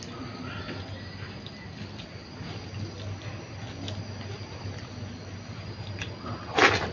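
Fingers squishing and kneading cooked rice with curry on a banana leaf: soft, wet, sticky squelches with small clicks. About seven seconds in comes one brief, louder crackle.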